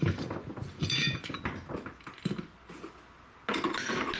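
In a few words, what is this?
tire changer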